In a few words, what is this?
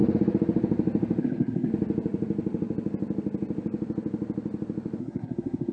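motorcycle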